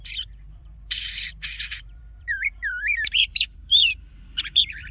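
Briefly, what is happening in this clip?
Oriental magpie-robin singing: a long run of varied, clear whistled phrases with quick rising and falling slurs and rapid chirps, broken here and there by short harsh, raspy notes.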